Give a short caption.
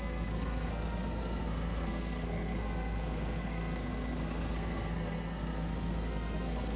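Steady engine drone of an aircraft in flight, with a deep rumble underneath and several steady tones held throughout.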